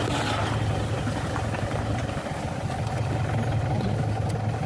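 Car engine running as the car rolls slowly, a steady low hum heard from inside the cabin.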